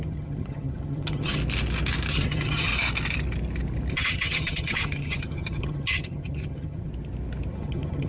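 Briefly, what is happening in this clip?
Rose quartz stone beads clinking and rattling against glass dishes as they are tipped and dropped in by hand.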